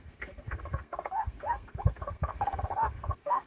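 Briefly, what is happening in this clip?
White-breasted waterhen calling.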